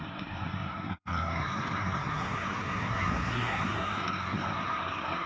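Massey Ferguson 375 tractor's diesel engine working under load as its front loader bucket pushes into sand, the pitch rising and falling slightly. The sound drops out for a moment about a second in.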